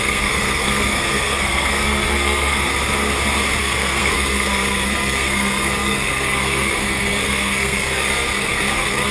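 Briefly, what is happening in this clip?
Sea-Doo personal watercraft engine running at a steady speed while underway, an even drone with a constant low hum.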